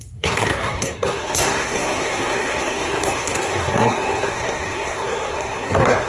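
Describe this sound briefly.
Silicone pop-it fidget toys being pressed, with sharp clicks and pops, and small plastic pieces knocking on the silicone board.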